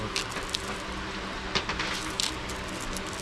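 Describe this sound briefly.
Glass beads and small metal clasps on beaded tassels clicking and jingling as a hand sorts through them, over a steady low hum.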